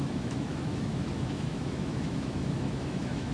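Twin-engine jet airliner on final approach with landing gear down: a steady low engine rumble.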